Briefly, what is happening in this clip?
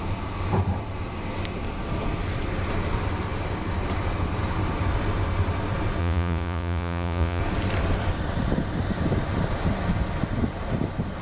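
Passenger train running at speed, heard from inside the carriage: a steady low rumble of wheels on rails.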